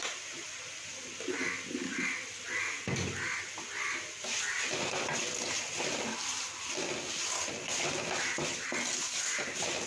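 Onion, garlic and chilli masala sizzling in oil in an aluminium kadai while a flat wooden spatula stirs and scrapes it; the stirring grows busier from about four seconds in. Early on a bird calls about five times in a row.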